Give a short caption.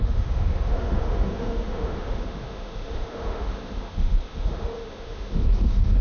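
Thunder from a lightning bolt that struck an airliner.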